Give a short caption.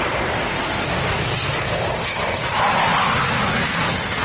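Dassault Rafale fighter jet's twin turbofan engines passing low on landing approach.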